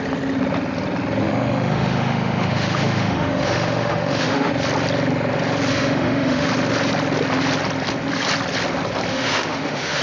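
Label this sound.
boat engine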